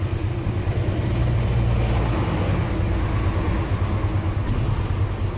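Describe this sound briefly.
Small single-cylinder motorcycle engine idling with a steady low, pulsing hum.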